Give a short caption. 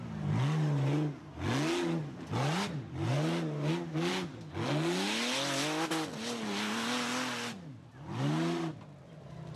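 Rock bouncer buggy's engine revved hard in short repeated bursts as it climbs a steep dirt hill.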